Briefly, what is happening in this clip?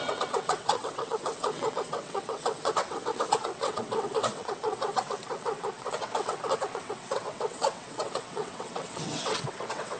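Squirrels mating, giving a faint, fast, continuous clucking chatter of short repeated calls.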